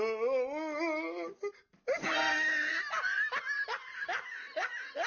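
Loud laughter: a long wavering laugh, then after a short break a loud outburst that breaks into a run of short "ha" pulses, about two a second.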